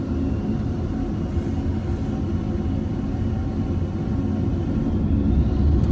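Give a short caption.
The twin Rolls-Royce RB211 turbofans of a Boeing 767-300, heard from inside the cabin. A whine rises in pitch as the engines spool up to takeoff thrust.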